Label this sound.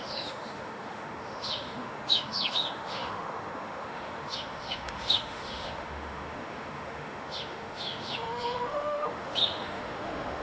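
chicken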